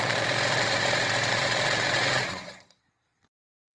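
BMW G 310 GS's single-cylinder engine idling with a steady mechanical clatter, the 'sewing machine' noise the riders find annoying when the bike stands still. The sound fades out about two and a half seconds in.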